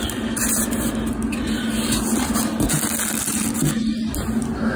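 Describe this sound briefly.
A cardboard shipping box being opened by hand: packing tape slit with a blade and torn, with irregular scraping and crackling of tape and cardboard.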